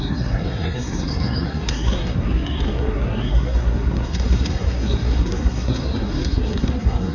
Braník woodland, a stormy night, rain and wind, Nad Údolím, Praha, Czechia - Dawn, first light, first birds
Also recorded from the continuous stream. The rain has stopped but the gusty wind continues. Traffic is still the background drone. Planes fly above. The birds sound distant, but a nuthatch and great tits are calling. Later robins, a blackbird, chaffinch and chiffchaff sing. Tram wheels squealing from the valley below create a high-pitched tone. A freight train rumbles past on the track very close to the microphones.
Praha, Česko, April 2022